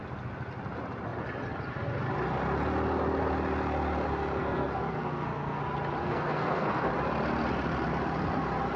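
Motorcycle riding along a road: engine running with road and wind noise, heard from the rider's handlebar-mounted recorder, getting louder about two seconds in as it picks up.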